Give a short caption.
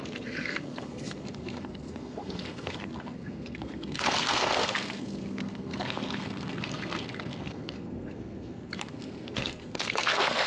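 Water splashing and sloshing in repeated irregular bursts as a hooked flounder is fought at the surface and netted by a wading angler.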